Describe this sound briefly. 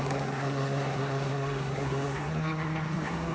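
Diesel engine of a Doosan Solar 130W-V wheeled excavator running under load, its note rising and falling as the hydraulics dig, lift and swing the bucket, with scraping and crunching as the bucket cuts into sand and gravel.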